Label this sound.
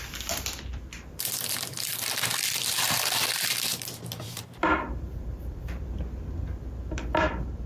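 paper wrapping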